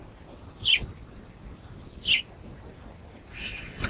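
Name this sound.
house finch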